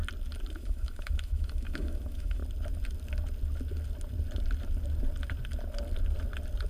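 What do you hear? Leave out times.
Underwater ambience through a camera housing: a steady low rumble of water moving against the housing, with faint scattered clicks and crackles over it.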